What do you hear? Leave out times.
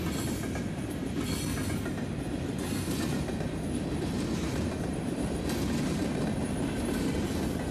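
Freight cars of a passing train (tank cars and covered hoppers) rolling by at close range: a steady rumble with repeated clicking of steel wheels on the track.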